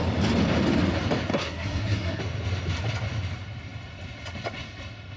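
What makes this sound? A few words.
freight train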